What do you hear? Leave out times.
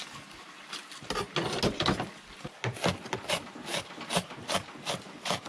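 Kitchen knife chopping an onion on a plastic cutting board, a rapid series of sharp knocks.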